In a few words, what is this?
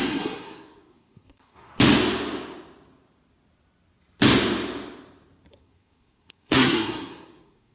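impulse noise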